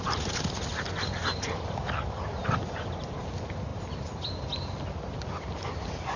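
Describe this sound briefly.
Dogs at play, faintly heard: light panting and scattered soft taps and rustles, with a few brief high chirps.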